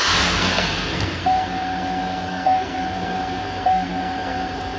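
2007 Chevrolet Avalanche's 5.3-litre V8 starting right up and settling into idle, heard from inside the cab. From about one and a half seconds in, a dashboard warning chime dings about once every 1.2 seconds over the idle.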